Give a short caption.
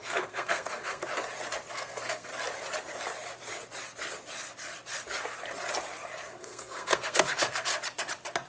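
Wire whisk beating thin crepe batter in a metal bowl: wet slapping of the batter and the wires ticking against the bowl.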